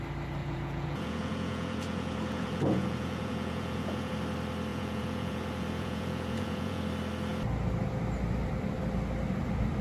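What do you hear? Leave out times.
Diesel engines of a Manitou rotating telehandler and a truck-mounted crane running steadily while lifting.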